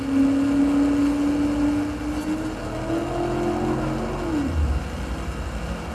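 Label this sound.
engine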